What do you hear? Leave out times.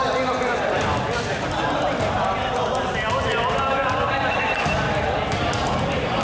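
A basketball bouncing on an indoor court among players' voices and calls, echoing in a large sports hall.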